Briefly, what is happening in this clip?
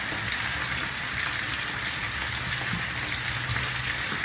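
Chopped tomatoes sizzling as they fry in a hot pan of onion and olive oil.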